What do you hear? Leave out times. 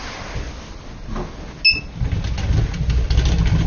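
Doersup 12.7 handheld inkjet marking printer printing onto a rubber hose.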